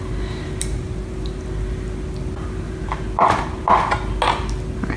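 Chef's knife chopping soft roasted tomatoes on a cutting board: quiet at first, then a few knocks of the blade on the board about three and a half to four and a half seconds in.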